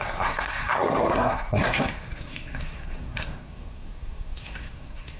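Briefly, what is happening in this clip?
Small clicks and crackles of a smartphone being handled and pried apart as its glued screen is pulled off the plastic mid frame.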